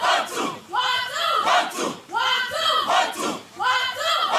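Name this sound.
chanting group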